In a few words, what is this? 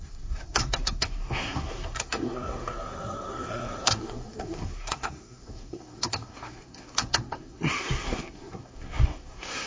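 trolling motor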